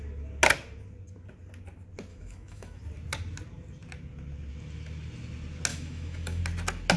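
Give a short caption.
Scattered clicks and knocks of tools and parts being handled on a workbench.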